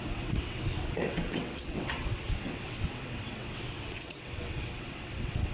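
A few light, separate clicks and taps of hand-handled plastic and metal parts: a hammer drill's trigger switch and a pair of pliers being picked up and worked, over a steady low hiss.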